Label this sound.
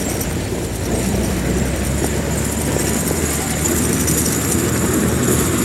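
motor grader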